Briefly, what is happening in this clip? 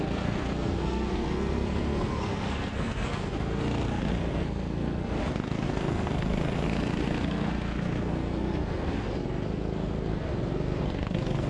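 Go-kart engine heard onboard at racing speed, its pitch rising and falling over and over as the throttle is opened on the straights and lifted for the corners.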